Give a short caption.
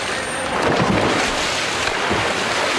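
Dolphins splashing in a show pool: a steady rush of churning water with several louder splashes as they leap and fall back in.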